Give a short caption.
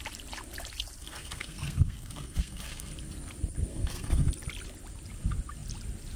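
Water splashing as a lure is drawn across the surface of a creek.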